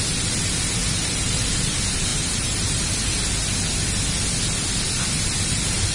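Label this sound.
hiss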